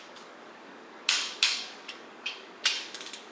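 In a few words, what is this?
torque wrench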